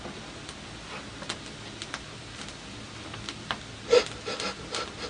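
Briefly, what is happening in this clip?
Dry sticks of firewood being handled and pushed into a wood fire.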